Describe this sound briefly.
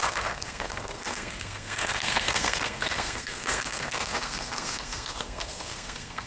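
Thin hanshi paper sheets rustling and crinkling as a hand lifts and turns them.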